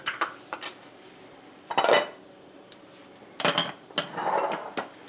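A metal spoon and ceramic bowls clinking and knocking on a counter: a handful of separate clinks, the loudest about two seconds in, and a short scraping rub a little past the middle.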